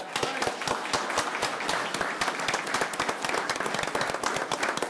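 A room of people applauding: many hands clapping together in a dense, steady patter.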